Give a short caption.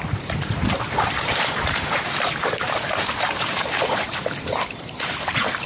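A collie-vizsla cross dog nosing about in a muddy puddle, its snout and paws splashing and sloshing the water in irregular bursts.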